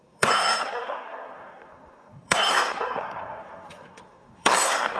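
Three shots from a Taurus PT22 Poly .22 LR pistol, about two seconds apart, each followed by the clang of a steel plate target ringing and fading away.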